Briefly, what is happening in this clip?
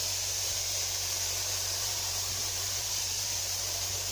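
DeVilbiss FLG5 gravity-feed spray gun (1.8 mm nozzle, air at about 30 psi) spraying primer.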